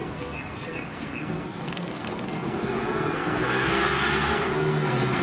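Road vehicle noise swelling to a peak about four seconds in as a car crosses the overpass, over the low hum of an approaching Siemens Nexas electric suburban train.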